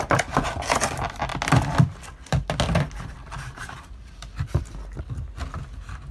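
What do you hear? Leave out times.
Thin clear plastic tub being handled and its lid opened: a quick run of crackling and clicking plastic.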